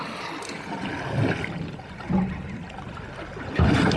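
Sea water lapping and splashing against the side of a small boat, with a louder slap near the end.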